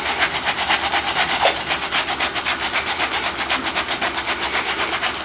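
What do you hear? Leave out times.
Skin of the hands being scrubbed hard, a fast stream of rough rubbing strokes. A single knock comes just before the scrubbing starts.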